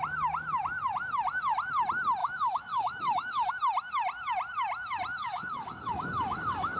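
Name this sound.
ambulance siren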